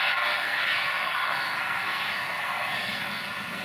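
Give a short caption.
Multirotor drone's propellers whining steadily.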